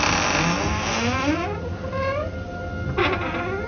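A door's hinges creaking as it swings slowly open: one long creak falling in pitch, then a second, shorter creak about three seconds in.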